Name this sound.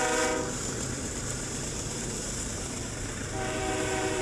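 train horn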